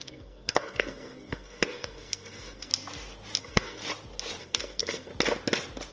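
Irregular light clicks and taps of plastic bouillon jars and a spoon being handled and set down, a few per second, over a faint low steady hum.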